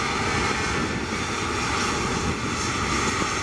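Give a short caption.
Twin jet engines of an Airbus A320-family airliner running at high power as it rolls along the runway, a loud steady jet noise with a rushing hiss.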